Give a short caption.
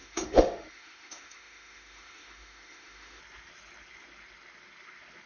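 Potatoes and peas sizzling and bubbling in oil and spices in a kadai, a steady frying hiss.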